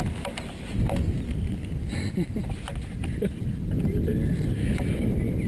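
A golf driver hitting a ball, a sharp strike in the first second followed by a few lighter clicks, with wind on the microphone.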